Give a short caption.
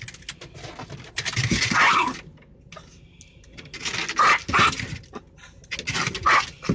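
Small dog on a car's dashboard, barking and whining in about four loud outbursts with quieter stretches between.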